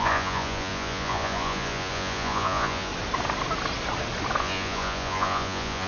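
Wild turkeys calling softly: short faint calls about once a second from a flock around a strutting tom.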